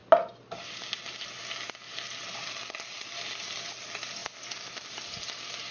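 Meat dropped into a hot wok with a little olive oil starts sizzling about half a second in and keeps frying steadily. A sharp clink of chopsticks on the glass bowl comes just before, and a few lighter clicks follow.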